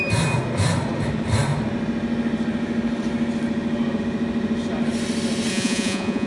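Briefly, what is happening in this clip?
A steady mechanical hum throughout, with two short hisses of compressed air.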